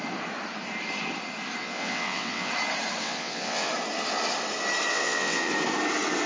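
Jet engines of a low-flying Airbus A320-family airliner on final approach: a steady rushing hum with a thin high whine that slides slightly lower, growing louder about four and a half seconds in as the plane comes closer.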